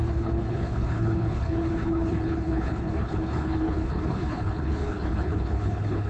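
Volk's Electric Railway car running along its track: a steady low rumble of wheels on rail with a steady electric motor hum over it.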